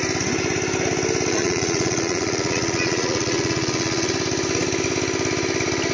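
Small engine running steadily at an even speed, a fast regular chugging that does not change.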